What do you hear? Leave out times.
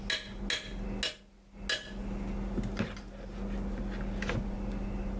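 A spoon knocking against a stoneware crock-pot insert while breaking up soft soap paste in hot water: a dozen or so sharp, irregular clicks.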